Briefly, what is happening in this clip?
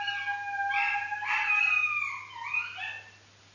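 Three 13-week-old Shetland Sheepdog puppies howling together, several long, falling howls overlapping at different pitches.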